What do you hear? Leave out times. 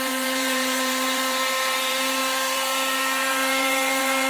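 Porter-Cable square-pad palm sander running steadily at a constant pitch, its pad sanding the rounded edge of a wooden chair arm to sharpen it.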